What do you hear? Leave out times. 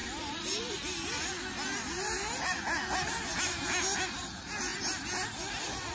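Several nitro-powered radio-controlled off-road buggies racing, their small high-revving engines screaming and easing off in overlapping rises and falls of pitch as they throttle through the turns.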